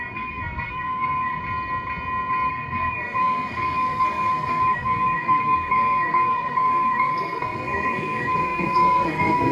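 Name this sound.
train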